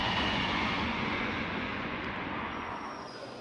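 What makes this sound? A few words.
traffic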